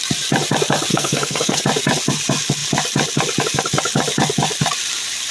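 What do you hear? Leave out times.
Chicken strips sizzling steadily in a frying pan.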